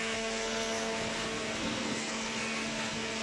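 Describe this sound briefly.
Horizontal hydraulic cardboard baler running: a steady machine hum with a few held tones over constant noise.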